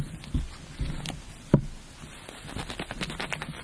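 A dove's wing being cut off at the joint: a few soft knocks, then a quick run of small crackling clicks near the end as the wing comes free.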